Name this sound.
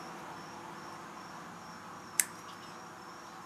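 vehicle engine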